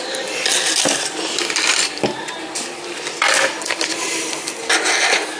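Plastic supplement tub being unwrapped by hand: the clear plastic shrink band around its lid is torn and peeled off, with crinkling, scraping rustles and sharp clicks and taps as the tub is turned and handled on the desk. The loudest rustle comes about three seconds in.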